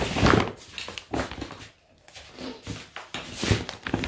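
Shopping bag rustling and crinkling in irregular bursts as items are pulled out of it, with a louder handling bump at the start.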